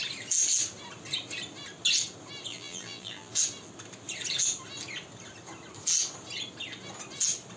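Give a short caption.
Budgerigar chirping and warbling.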